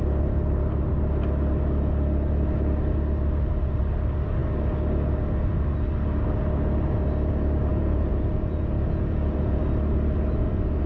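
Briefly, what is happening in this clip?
Steady engine and road noise of the vehicle carrying the camera, cruising along a paved road.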